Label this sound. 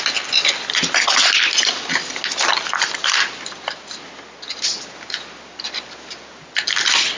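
paper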